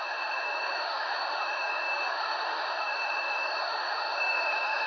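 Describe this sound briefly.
Recorded diesel engine sound from the DCC sound decoder of a Trix V160 model locomotive, played through its small onboard speaker, with no deep bass. It runs at a higher level with a thin, steady high whistle over it.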